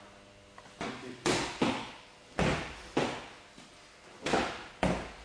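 Blows landing on a handheld strike pad: a light one about a second in, then six hard smacks in three quick pairs, each pair about half a second apart, each smack dying away with a short echo.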